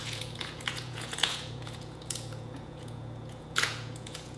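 Shell of a large grilled shrimp being cracked and peeled off by hand: a handful of separate crisp cracks and crackles, the sharpest about one and a half seconds in and another near the end.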